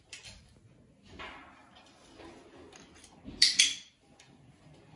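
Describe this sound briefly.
Macaw moving about on a driftwood perch: scrapes and knocks of beak and feet on wood.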